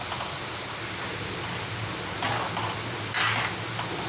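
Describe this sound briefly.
Metal slotted spoon stirring a runny egg mixture in a kadhai, scraping and tapping against the pan in irregular clicks.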